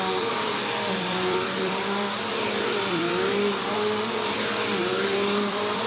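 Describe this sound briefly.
Upright bagless vacuum cleaner running on carpet, a steady motor hum with a high whine.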